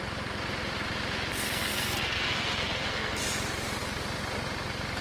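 Level-crossing warning bells ringing with a fast, steady clatter. Two short hisses come about one and a half and three and a half seconds in.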